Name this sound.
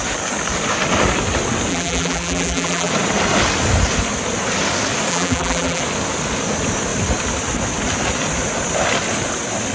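tent fabric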